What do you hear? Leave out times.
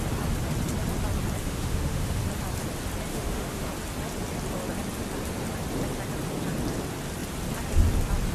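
Steady rain with thunder.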